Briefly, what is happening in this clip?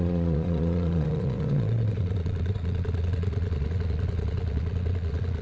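Polaris RZR side-by-side's engine running at light throttle.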